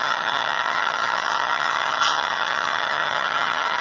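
Model train cars rolling over the track as a steady rolling rumble and hiss, with one sharp click about two seconds in.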